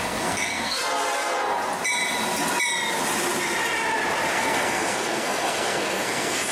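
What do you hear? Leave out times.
Freight train passing close at speed.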